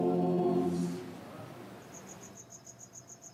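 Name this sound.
insect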